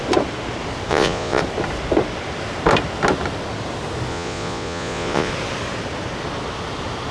Sound effects > Objects / House appliances
250629 Albi Belvédère du Pont Vieux - VR binoculars - MKE600
Subject : Foley recordings of the "binoculars" (actually a screen thing) in Albi. Date YMD : 2025 June 29 Sunday Morning (07h30-08h30) Location : Albi 81000 Tarn Occitanie France. Sennheiser MKE600 with stock windcover P48, no filter. Weather : Sunny no wind/cloud. Processing : Trimmed in Audacity. Notes : Tips : With the handheld nature of it all. You may want to add a HPF even if only 30-40hz.
City, 2025, 81000, MKE600, Shotgun-mic, tourist-googles, cling, Sunday, Albi, Occitanie, manipulation, Morning, clang, June, Hypercardioid, tourist-telescope, France, Tarn, Outdoor, Early-morning